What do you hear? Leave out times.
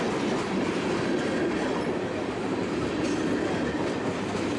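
Norfolk Southern manifest freight train's cars rolling past with a loud, steady rumble of steel wheels on rail.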